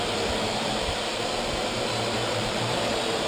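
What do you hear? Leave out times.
Parrot AR.Drone quadcopter hovering, its four electric motors and propellers giving a steady whir.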